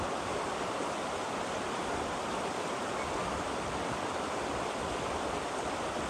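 Shallow rocky river rushing over boulders in white-water rapids: a steady, loud rushing of water.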